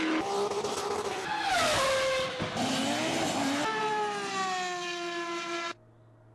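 Several racing and rally car engines revving and passing, spliced together with abrupt cuts every second or two. About six seconds in, this gives way to a faint, steady distant engine drone.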